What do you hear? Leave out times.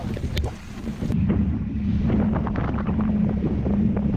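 Strong wind buffeting the microphone and choppy waves slapping the hull of a small boat in rough sea.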